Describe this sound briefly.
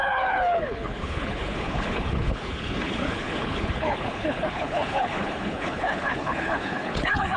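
Rafters whooping and yelling in long, drawn-out calls over the loud rush of whitewater rapids. The rushing water carries on alone for a while.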